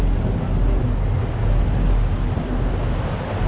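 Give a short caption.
Small passenger boat under way at speed: a steady low rumble, with wind buffeting the microphone and water rushing in the wake.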